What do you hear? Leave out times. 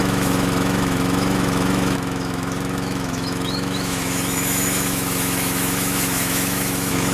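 Small electric motor running steadily, driving a miniature shaking sieve through a crank arm.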